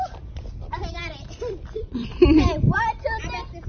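Children's voices without clear words, with a loud high-pitched cry about two and a half seconds in.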